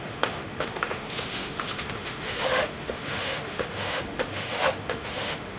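A sheet of printer paper being folded and creased by hand: crisp rustling with small ticks and several short swishes as fingers press and slide along the folds.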